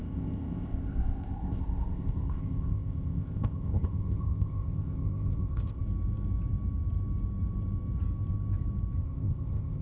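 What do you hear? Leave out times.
Boeing 737 MAX 8's CFM LEAP-1B turbofans spooling up to takeoff thrust, heard inside the cabin at a window seat.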